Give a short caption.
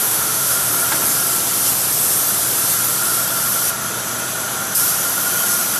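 Air-powered spray gun hissing steadily as it sprays primer, with a steady low hum underneath.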